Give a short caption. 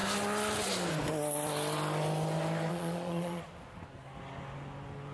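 Noble M12 race car's twin-turbo V6 under hard acceleration.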